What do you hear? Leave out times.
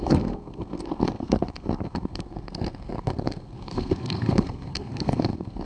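Irregular knocks and rattles of a bike-mounted action camera riding over a rough track, over a low rumble, with some wind on the microphone.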